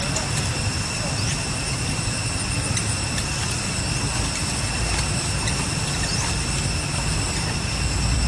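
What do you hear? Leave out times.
Steady outdoor background: a constant low rumble with a steady high-pitched drone over it and a few faint chirps.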